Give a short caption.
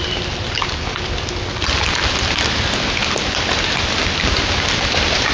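Deer moving over dry fallen leaves, picked up by a trail camera's microphone: a crackling rustle full of small sharp clicks over a steady hiss.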